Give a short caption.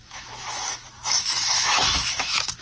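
A paper picture-book page being turned.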